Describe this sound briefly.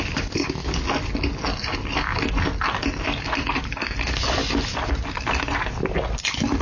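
Close-miked eating: wet chewing and slurping of instant cup ramen noodles.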